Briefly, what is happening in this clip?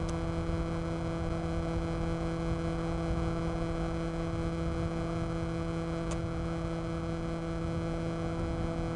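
A steady hum of several even, unchanging tones, with a faint low rumble beneath it.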